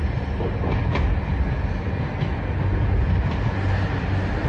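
Red Meitetsu electric train on the line, a steady low rumble with a few faint clicks from its wheels on the track.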